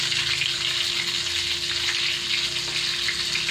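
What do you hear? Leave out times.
Slices of dalag (striped snakehead fish) sizzling steadily as they pan-fry in hot oil, with a faint steady hum underneath.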